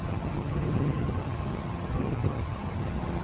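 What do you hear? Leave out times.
Liebherr 954 Litronic crawler excavator's diesel engine running under hydraulic load as the machine works its boom and moves on the lowboy trailer.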